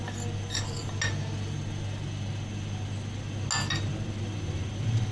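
A metal spoon clinking against a bowl and the cake tin: two light clicks about half a second in and a louder clink near the end, over a low steady hum.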